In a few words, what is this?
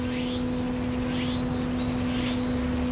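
insects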